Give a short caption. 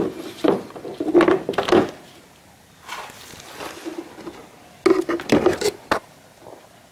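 Irregular plastic clicks and knocks with bursts of rustling as a radial engine air filter is worked by hand into the slot of a Ford Focus Mk3's plastic air filter housing.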